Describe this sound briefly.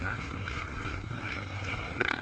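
Racing quad's engine running hard at high revs, its pitch rising and falling with the throttle, picked up by the onboard camera, with frequent knocks as the ATV crosses rough dirt.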